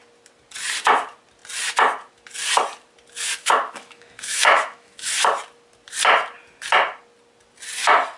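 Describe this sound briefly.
Chef's knife slicing a red onion thin on a wooden cutting board, stroke after stroke, each cut ending in a knock of the blade on the board.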